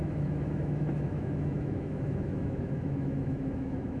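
Ford Ranger pickup heard from inside the cab while driving: a steady low engine drone over road noise, its note shifting slightly about three seconds in.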